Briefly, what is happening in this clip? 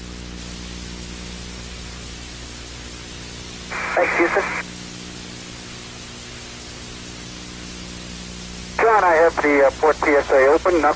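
Radio voice transmissions that sound thin and narrow, over a steady hiss and a low electrical hum.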